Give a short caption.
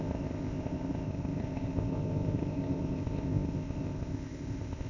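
A motor vehicle engine running steadily with a low rumble.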